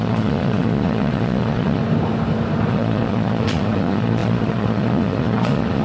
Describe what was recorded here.
Recordist: Saso Puckovski. Inside the laundry room of the Nida Art Colony while the dryer was running. Recorded with ZOOM H2N Handy Recorder.